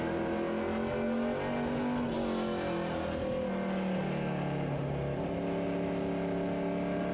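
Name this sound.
vehicle engine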